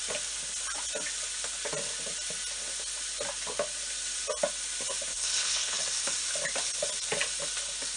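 Pork belly, shrimp and onion sizzling steadily in a wok, with repeated scrapes and taps of a ladle stirring rice-flour batter in a plastic jug.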